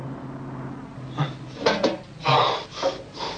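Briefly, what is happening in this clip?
Metal trash-can lid clattering and knocking in a string of short, irregular rattles.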